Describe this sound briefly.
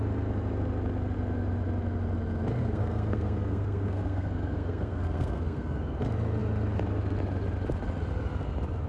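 Honda XRE 300 Rally's single-cylinder engine on the overrun, its note falling steadily as the bike slows, heard from the saddle with wind rush.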